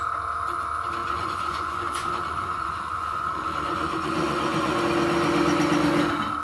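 Record Power DML320 wood lathe running with a steady whine while a chisel cuts the small spinning wooden piece. The cutting sound grows louder over the second half and stops suddenly near the end as the tip of the piece is parted off.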